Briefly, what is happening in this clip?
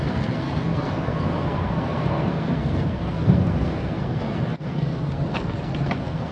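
Steady low hum of a large ferry's machinery with wind on the microphone, broken by a few sharp knocks.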